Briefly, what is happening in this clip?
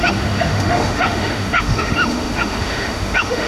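Dogs barking and yelping in many short, separate calls.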